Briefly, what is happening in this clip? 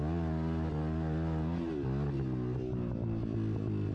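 Dirt bike engine being ridden, revving up and easing off several times as the throttle is opened and closed.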